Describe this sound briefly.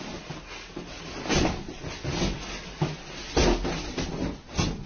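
A wheeled shopping trolley with a fabric bag being slid up out of its cardboard box, the bag and frame rubbing and scraping against the cardboard.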